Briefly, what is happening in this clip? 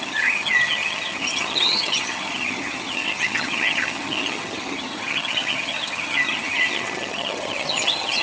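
Wild turkey gobbling, over many songbirds chirping and trilling.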